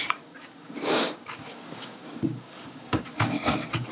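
Bare hands pressing and smoothing a sheet of fresh egg pasta down over a soft cheese filling on a wooden pastry board: a brushing sweep about a second in, then several soft pats near the end.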